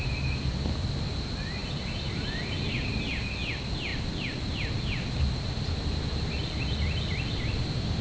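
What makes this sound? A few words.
songbird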